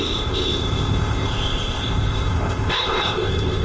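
Vehicle horns honking in slow city traffic: a short blast near the start and a longer one held from about three seconds in. Underneath runs the steady low rumble of a Honda CBR 150R's single-cylinder engine and road noise.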